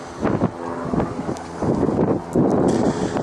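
Wind buffeting the camcorder microphone in irregular gusts and thumps, with no steady engine tone.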